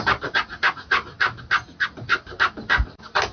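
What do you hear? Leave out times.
Long hand file rasping back and forth over a small piece clamped in a bench vise, in repeated steady strokes.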